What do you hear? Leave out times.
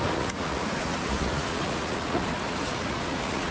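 Whitewater of a shallow river rapid rushing steadily and loudly around a packraft as it runs down.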